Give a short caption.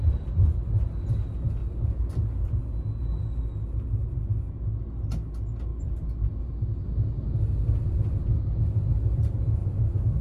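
Electric tram running along street track, heard from inside the driver's cab.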